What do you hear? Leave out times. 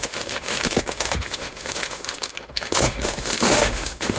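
Packaging being handled and crinkled, with irregular clicks and rustles and some tearing.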